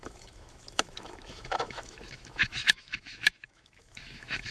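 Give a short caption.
Water trickling from drip feeder lines into the plastic stacking planter pots of a pump-fed hydroponic tower, with scattered clicks and knocks from the pots being handled.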